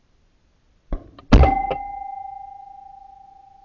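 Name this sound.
shotgun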